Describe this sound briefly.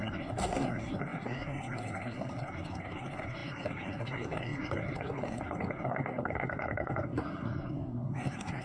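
Blowing through a straw into a shallow layer of soapy water on a plate, a continuous bubbling hiss.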